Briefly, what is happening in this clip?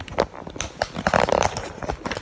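Handling noise as fingers grab and move the recording camera.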